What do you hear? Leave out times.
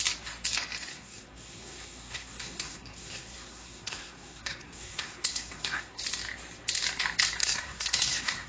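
Aerosol spray-paint cans hissing in repeated bursts as paint is sprayed onto the board, with many sharp metallic clinks and knocks from the cans being handled.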